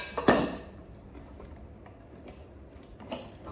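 Metal pressure cooker pot and lid clanking as they are handled: two sharp knocks with a brief ring, about half a second apart, then a few light clicks about three seconds in.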